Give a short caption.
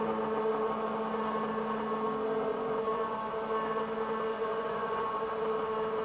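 Desktop CNC router's spindle running at full speed, a steady high whine, as the bit engraves a shallow cut about five thousandths of an inch deep into a box mod's cover. Shorter tones come and go over it as the stepper motors move the bit.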